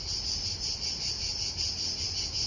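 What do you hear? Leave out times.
Cicadas chirring in a steady, high, continuous drone, with an uneven low rumble underneath.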